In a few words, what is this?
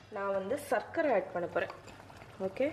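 utensil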